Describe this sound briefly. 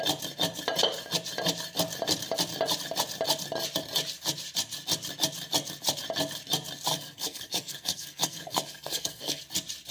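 Wooden pestle grinding fresh coriander and mint leaves with green chillies in a clay mortar: a rapid, continuous rubbing and scraping of wood against the leaves and the clay bowl.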